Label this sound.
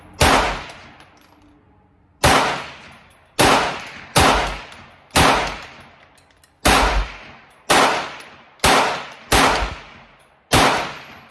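rifle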